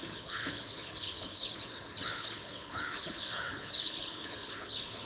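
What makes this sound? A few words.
birds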